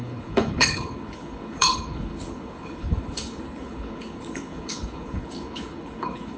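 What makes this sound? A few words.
cutlery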